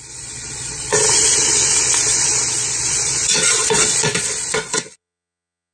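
Minced onion and garlic sizzling in olive oil in a stainless steel pot while a spatula stirs them. The hiss fades in and grows suddenly louder about a second in. Several sharp clicks of the spatula against the pan come near the end, and then the sound cuts off abruptly.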